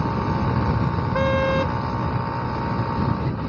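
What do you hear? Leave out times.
Steady rushing wind and road noise from a motorcycle riding at speed.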